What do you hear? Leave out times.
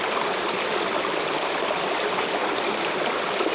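Steady wash of stream water running over rocks.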